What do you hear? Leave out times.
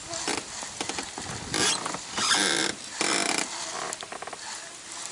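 Spinning reel being cranked to bring in a hooked fish: faint, rapid mechanical clicking from the reel.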